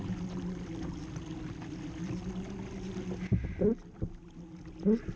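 Water rushing along the hull of a fishing kayak as a hooked bluefin tuna tows it, with a steady low hum. Two short, sharp rising sounds come about three and a half and five seconds in.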